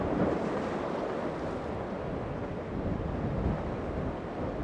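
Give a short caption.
Rough surf and waves breaking, with steady wind buffeting the microphone.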